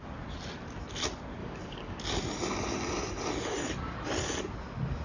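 A person slurping sweet potato noodles, one long slurp of about two seconds and then a shorter one.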